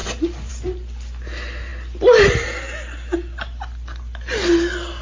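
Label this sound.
laughter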